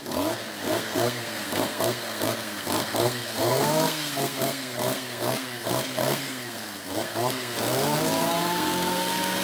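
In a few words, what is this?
brush cutter engine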